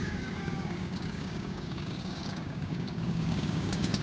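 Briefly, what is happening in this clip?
A long procession of Vespa scooters riding past, many small engines running together, with single scooters rising and falling in pitch as they pass close.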